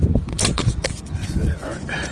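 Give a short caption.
Camera handling noise.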